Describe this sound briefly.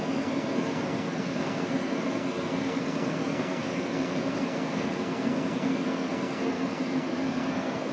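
Montreal Metro rubber-tyred train running at speed through a tunnel, heard from inside the car: a steady rumble with a constant low hum.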